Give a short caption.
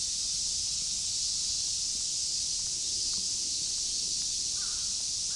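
Steady hiss of falling rain, with short calls in little runs several times over it.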